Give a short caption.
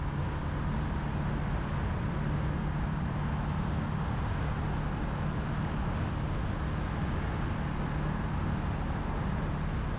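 Honda Rebel 500's parallel-twin engine running steadily at a constant cruising speed, with even wind and road noise from riding.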